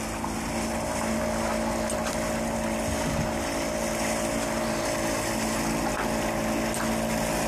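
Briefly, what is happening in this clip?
Small outboard motor on an inflatable dinghy running at a steady pitch, growing gradually louder as the dinghy comes closer.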